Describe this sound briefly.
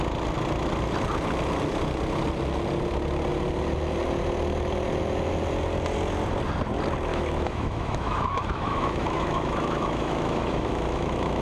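Go-kart engine heard from the driver's seat at racing speed, climbing steadily in pitch along the straights and dropping away sharply each time the throttle is lifted for a corner.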